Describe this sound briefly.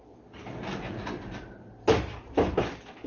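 Mirrored sliding wardrobe doors being moved.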